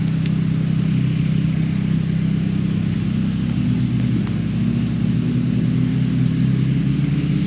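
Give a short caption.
A motor running with a steady low hum.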